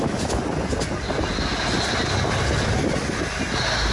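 A river passenger boat's engine running with a steady low rumble under the rush of water and wind, the rumble growing stronger about four seconds in.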